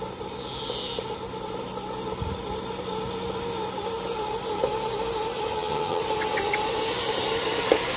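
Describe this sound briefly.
Small electric motor and drivetrain of a WPL B24 GAZ 6x6 RC truck whining as it drives.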